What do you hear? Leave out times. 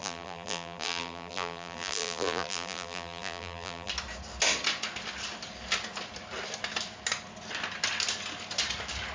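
Irregular light clicks and clacks, with a handful of louder snaps, from the parts of a 35mm film projector's threading path being opened, set and snapped shut by hand as film is threaded. A steady hum runs underneath.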